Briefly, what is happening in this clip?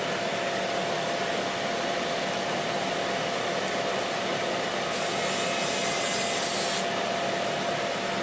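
Small screws being driven into a tablet's internal frame with a precision screwdriver.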